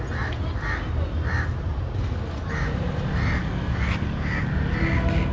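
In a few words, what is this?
crow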